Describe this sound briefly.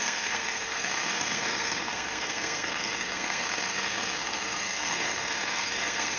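Shielded metal arc (stick) welding with a 3/32-inch 6010 electrode on mild steel plate.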